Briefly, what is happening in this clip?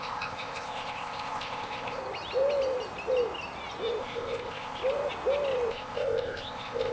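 Birdsong chorus.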